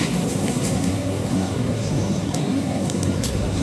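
Cotton-gloved hands handling a miniature scale-model rifle of metal and wood, with soft rustling and a quick run of light clicks about three seconds in, over a steady low hum.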